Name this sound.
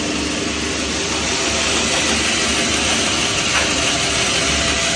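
sander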